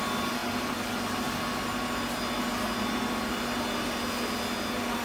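Steady machine hum of a small server room's running air conditioning and equipment: an even whooshing noise with a constant low tone that does not change.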